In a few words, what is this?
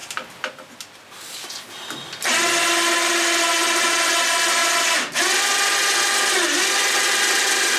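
electric motor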